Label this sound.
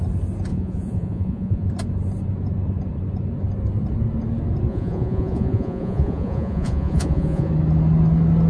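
car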